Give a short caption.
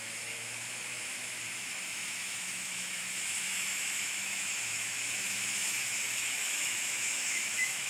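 Steady street traffic, tyres hissing on the wet road.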